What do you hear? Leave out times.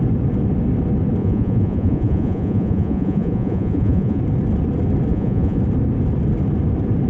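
Steady inside-cabin noise of an Airbus A321 climbing after takeoff: a low, even rumble of engines and airflow, with a faint steady hum over it.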